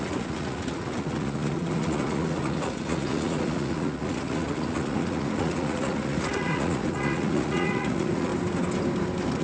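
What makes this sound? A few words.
vehicle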